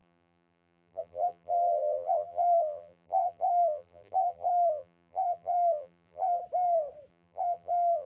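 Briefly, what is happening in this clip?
Spotted doves, a caged decoy and a wild bird facing it, cooing at each other in fast runs of short coos with a few brief pauses. This is the challenge calling of a territorial face-off.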